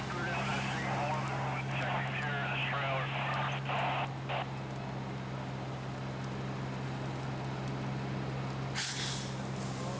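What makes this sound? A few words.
fire engine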